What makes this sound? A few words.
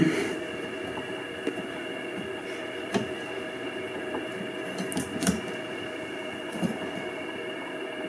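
string handling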